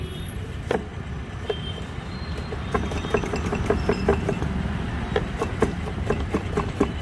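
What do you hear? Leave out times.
Long kitchen knife chopping onion and green pepper on a wooden board.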